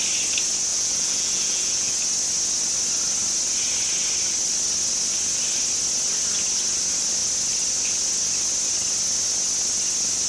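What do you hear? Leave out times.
A steady, high-pitched chorus of insects trilling without a break, with a few short, faint chirps scattered through it.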